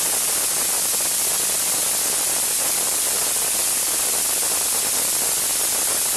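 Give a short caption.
Steady, unchanging hiss of static, with no stick-blender bursts or other events standing out.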